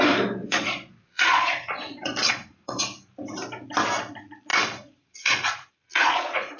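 Metal spoon stirring chicken curry in a metal kadai, scraping and knocking against the pan in about a dozen short irregular strokes, roughly two a second.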